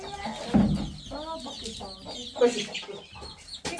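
Chickens clucking, with short repeated calls and a few louder squawks.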